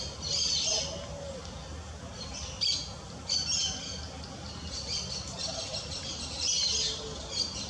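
Harsh bird squawks in several short bursts, the loudest about two and a half seconds in and again near the end, with a faint low hooting note in the background.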